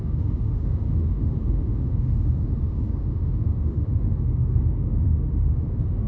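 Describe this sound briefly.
Steady low rumble of a car driving along a city road, heard from inside the cabin with the windows open: engine, tyre and wind noise.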